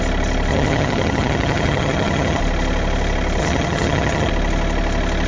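Tractor engine running at a steady, even pitch while pulling a vibrocultivator, a spring-tine cultivator, through the soil.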